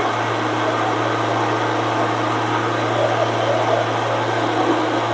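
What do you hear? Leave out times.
VEVOR 13-inch benchtop thickness planer running steadily with no board in it, its motor and cutterhead giving an even drone with a hiss over it.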